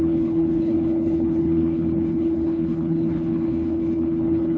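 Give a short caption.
Cabin noise of a Boeing 737-800 in flight, heard from inside: a steady engine drone and airflow rush with a strong, unchanging hum.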